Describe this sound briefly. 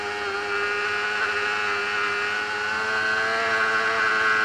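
Racing motorcycle engine at high revs under hard riding, heard from the bike itself.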